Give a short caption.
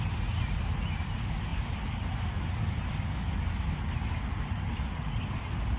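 Steady chirring of crickets and other meadow insects over a low wind rumble on the microphone.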